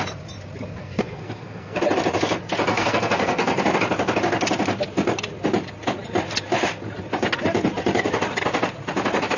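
Rapid rattling run of sharp mechanical impacts, many strokes a second, starting about two seconds in and going on almost to the end. It comes from work on the underside of a Yuchai diesel engine block around the connecting-rod caps and bolts.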